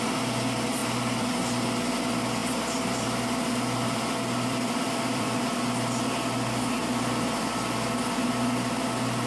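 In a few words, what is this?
boat engine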